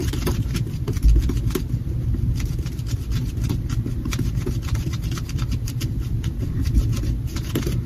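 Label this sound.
shaving brush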